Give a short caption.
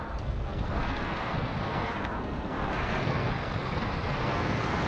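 Wind buffeting the camera's microphone, mixed with the tyre rumble of a mountain bike riding fast down a dirt forest trail.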